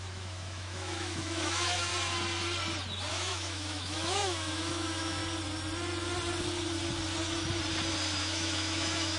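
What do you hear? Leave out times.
Parrot Anafi quadcopter's propellers and motors whining in flight. The pitch holds mostly steady but swoops up and down as the drone manoeuvres.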